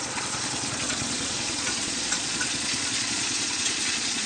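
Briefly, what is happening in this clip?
Wet spice paste (turmeric, cumin, mustard, ginger, radhuni) sizzling steadily in hot mustard oil in a kadai, just added to the tempering, the first stage of frying the masala.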